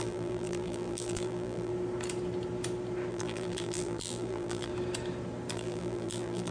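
Lishi HU100 pick working the wafers of a Chevrolet car lock: irregular small, sharp metallic clicks as the pick probes and sets the wafers, with a couple of louder clicks about one and four seconds in.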